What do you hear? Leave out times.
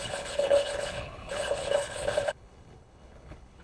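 Valve being hand-lapped into its seat in an IH 434's cast-iron cylinder head with coarse grinding paste, the lapping stick spun back and forth between the palms.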